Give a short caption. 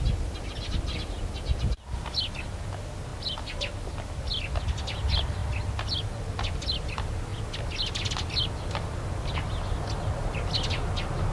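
Small birds chirping, many short high chirps, some in quick runs, over a low steady rumble.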